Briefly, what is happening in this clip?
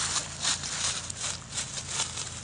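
Dry fallen leaves crackling and crunching under small footsteps, an irregular run of crisp crackles.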